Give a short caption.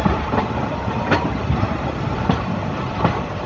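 Passenger train running at speed, its wheels rumbling on the rails with irregular sharp clicks and clatter over rail joints, heard from the side of the moving coach.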